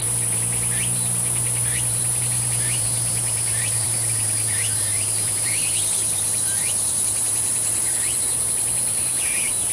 Woody House, 南投縣埔里鎮桃米里 - Birds singing
Insect sounds, Birds singing
Zoom H2n MS+XY